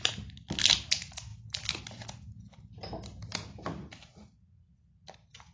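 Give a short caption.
Hands unwrapping a perfume box: crinkling and tearing of its wrapping in irregular crackly bursts.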